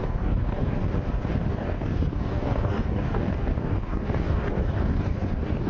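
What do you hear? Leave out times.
Snowmobile engine pulling away.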